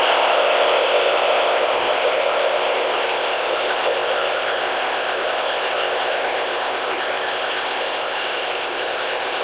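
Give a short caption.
Steady static hiss from a Midland NOAA weather radio's speaker, tuned to the 162.525 MHz weather channel with no clear station coming through.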